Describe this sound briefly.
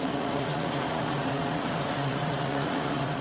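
Exmark Commercial 30 walk-behind mower running steadily while mowing and bagging: an even engine drone under the rush of the blade and clippings.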